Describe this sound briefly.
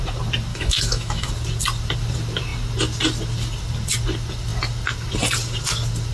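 Close-up eating sounds from someone working through soft chocolate cream cake with a metal fork.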